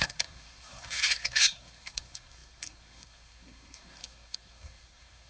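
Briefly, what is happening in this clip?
Scissors snipping thin sheet metal, a series of short sharp metallic clicks and crunches coming in irregular clusters with pauses between cuts.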